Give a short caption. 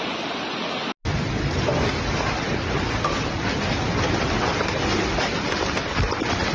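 Storm wind and driving rain: a loud, steady rushing noise buffeting the microphone.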